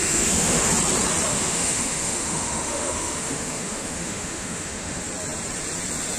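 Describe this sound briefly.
City traffic on wet roads.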